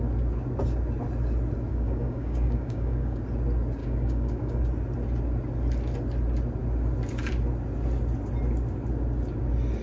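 A steady low hum under faint crunches and taps of raw chicken tenders being pressed and turned in crushed pork rind breading, with one brief rustle about three quarters of the way through.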